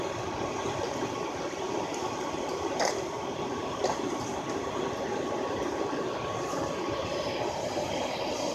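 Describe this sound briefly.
Hairdryer blowing air through a pipe into a charcoal bucket forge: a steady rushing with a faint steady whine.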